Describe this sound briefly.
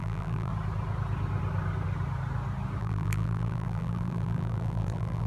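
2016 Corvette Stingray's 6.2-litre LT1 V8 idling steadily, heard from the open engine bay.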